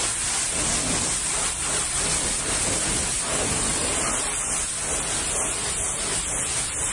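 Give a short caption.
Pressure washer's high-pressure water jet spraying a truck's tarpaulin side, chassis and tyre: a steady, loud hiss with the splatter of water on the surfaces.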